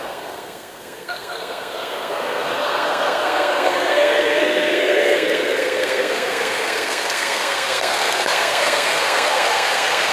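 A large theatre audience laughing and applauding at a joke, swelling over the first few seconds and then holding steady. Two sharp clicks come near the end.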